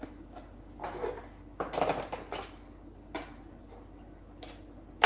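An empty plastic PET bottle handled on a plastic cutting board: scattered light clicks and soft crinkling of the thin plastic, with one louder sharp crackle near the end.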